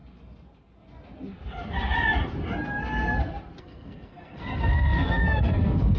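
A rooster crowing twice, each crow lasting about a second and a half, the second one near the end under a low rumble.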